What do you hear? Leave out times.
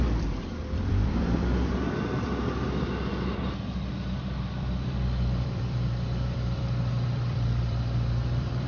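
Komatsu D31P bulldozer's diesel engine running hard.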